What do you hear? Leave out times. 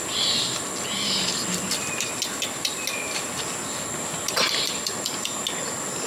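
Tropical forest ambience: a steady, high-pitched insect drone.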